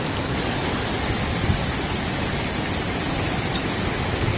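Heavy rain falling steadily on lawn and paving, an even hiss without a break.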